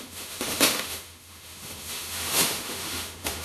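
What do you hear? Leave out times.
Bubble-wrap packaging rustling and crinkling, with a cardboard box scraping and shifting as it is handled and pulled out of its plastic wrapping. It comes in several separate loud rustles.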